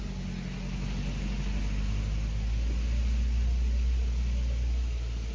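Car driving slowly, heard from inside the cabin: a steady low engine and road rumble that grows louder toward the middle and eases off near the end.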